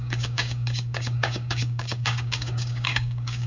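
A deck of tarot cards being shuffled by hand: a quick, irregular run of short card clicks and flicks, over a steady low hum.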